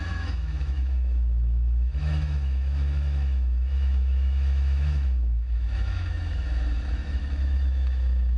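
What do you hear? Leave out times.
Dune buggy engine running under load, its pitch rising and falling as the throttle opens and closes while driving over sand, over a heavy rumble of wind on the microphone.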